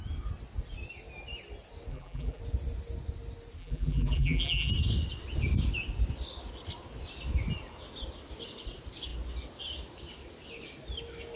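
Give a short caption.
Many small birds chirping in short repeated calls, with a steady high hiss underneath.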